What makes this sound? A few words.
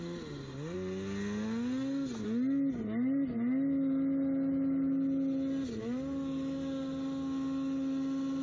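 snowmobile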